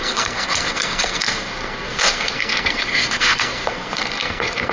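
A knife cutting down through a toasted burger bun and fried egg on a wooden cutting board: quiet, irregular crackles and clicks as the crust gives way.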